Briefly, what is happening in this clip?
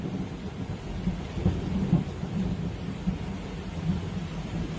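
Thunder during a heavy rainstorm.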